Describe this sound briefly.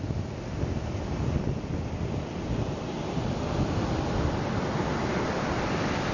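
Ocean surf breaking and washing up a sand beach.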